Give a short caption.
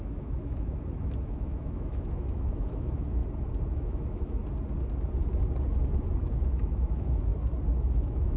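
Steady low rumble of a car being driven, heard from inside the cabin.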